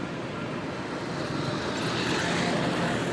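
Road traffic noise from cars and motorcycles passing on a busy road, a steady hum that swells as one vehicle passes close about two seconds in.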